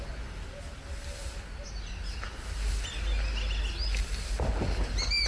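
Birds chirping faintly over a low steady outdoor rumble, with a run of sharper, repeated chirps near the end.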